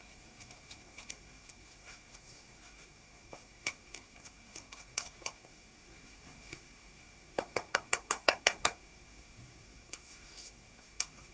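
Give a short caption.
A thin tool scraping and crumbling pressed powder eyeshadow out of a palette pan, in short scratchy strokes with pauses between.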